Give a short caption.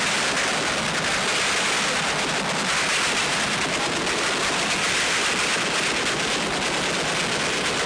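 CH-47 Chinook tandem-rotor helicopter running close by: a loud, steady, rapid beating of the rotors over the engine noise.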